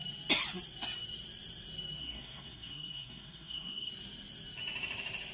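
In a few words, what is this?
cough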